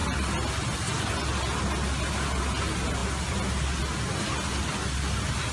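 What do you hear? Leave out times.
Pressurised water jetting from a burst water main under the road, a loud steady rushing hiss with a low rumble beneath it.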